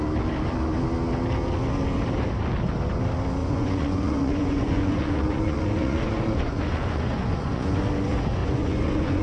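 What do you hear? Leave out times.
Dirt bike engine running hard at speed, its pitch climbing and dropping back over and over as it shifts through the gears. Heavy wind rushes over the microphone throughout.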